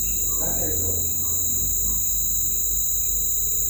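A steady, unbroken high-pitched whine in the background over a low hum, with a faint murmur of voice about a second in.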